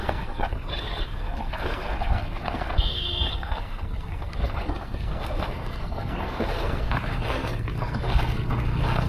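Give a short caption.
Shallow muddy water splashing and sloshing as a person wades and grabs at fish by hand, over a steady low rumble.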